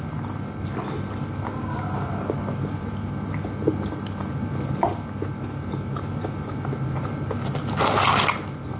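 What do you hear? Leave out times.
Close-up eating sounds of a person eating rice and fried chicken by hand.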